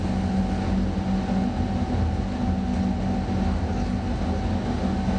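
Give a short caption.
Train running at speed, heard from inside the driver's cab: a steady low rumble with a constant hum on top, unchanged throughout.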